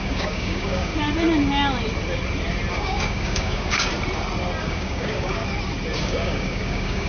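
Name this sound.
ambience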